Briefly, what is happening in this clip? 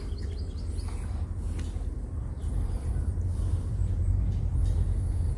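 Small birds chirping in short, high, repeated calls, over a steady low rumble.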